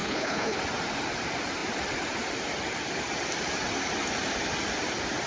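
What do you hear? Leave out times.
Steady wash of surf breaking on a beach.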